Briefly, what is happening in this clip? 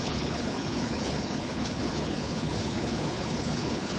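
Large vertical boring and turning mill running: a steady mechanical rumble with a low hum, unchanging throughout.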